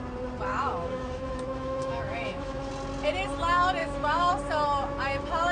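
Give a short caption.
Steyr-Puch Pinzgauer 710K's 2.5-litre air-cooled four-cylinder engine running, heard from inside the cab as a steady drone under talking.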